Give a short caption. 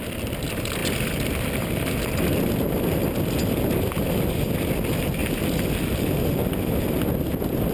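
Mountain bike descending a loose gravel track at speed: wind rushing over the microphone and the knobby tyres crunching and rattling over stones.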